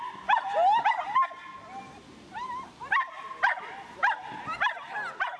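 Small dog barking excitedly over and over, short high yips about two to three a second, with a brief lull a little after one and a half seconds in.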